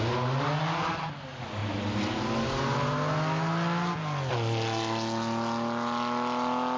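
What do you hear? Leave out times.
Air-cooled flat-six engines of classic Porsche 911 rally cars driven hard, the revs rising and falling again and again with quick gear changes.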